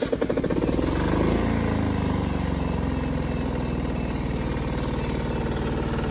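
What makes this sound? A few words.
baler engine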